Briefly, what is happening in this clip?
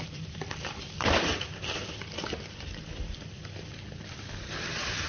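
Bubble wrap crinkling and rustling as it is handled and pulled off.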